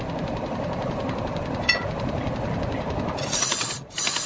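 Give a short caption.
Hand-held turning tool cutting into a large wooden cylinder spinning on a lathe: a coarse scraping hiss of wood being peeled off as shavings.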